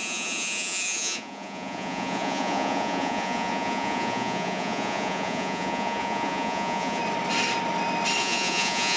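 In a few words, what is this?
bandsaw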